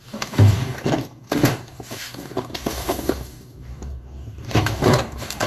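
Knocks and clatter of things being handled on a workbench: two sharp knocks about a half and one and a half seconds in, a softer rattle after them, and another cluster of knocks near the end.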